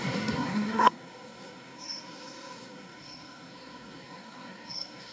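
Park ambience with distant voices for about a second, cut off abruptly; then quiet, with three short high bird chirps.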